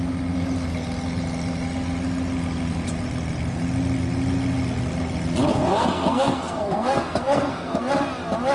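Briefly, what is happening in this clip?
Lamborghini Aventador's V12 running at low revs.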